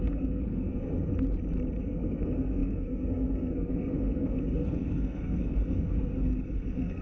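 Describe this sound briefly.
Steady wind noise and road-tyre rumble on the microphone of a camera moving along with road bicycles.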